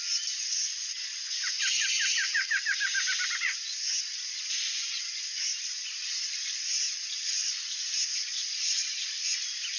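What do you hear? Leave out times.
A dense chorus of calling frogs and insects, pulsing steadily.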